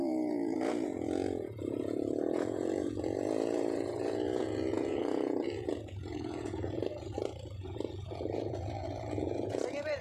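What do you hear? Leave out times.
Dirt bike engines: a low, steady idle throughout.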